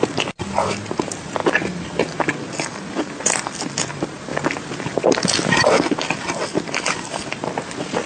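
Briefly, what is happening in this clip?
Close-miked eating of chocolate Oreo cake: repeated big bites and chewing, with scattered short clicks and crackles from the cake and crumbs.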